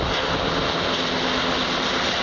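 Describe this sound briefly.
Navy H-60 Seahawk helicopter hovering close by: steady loud rotor and twin turbine engine noise, with a constant low hum underneath.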